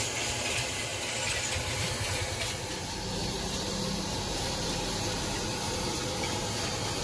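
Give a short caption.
Fire under a street-cart wok burning with a steady roaring hiss.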